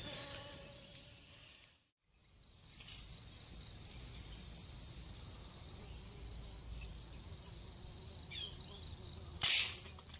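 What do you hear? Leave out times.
Insects in a steady high-pitched shrill that cuts off and restarts a few times.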